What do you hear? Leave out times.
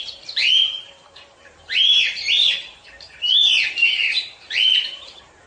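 Parrots chattering: a steady run of short chirps, squawks and warbling calls, with a few sharp clicks scattered through.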